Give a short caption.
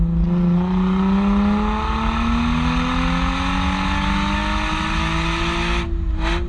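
Nissan 350Z's 3.5-litre V6 heard at the tailpipe through a muffler-deleted exhaust while driving.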